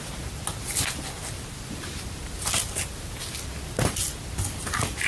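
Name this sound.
footsteps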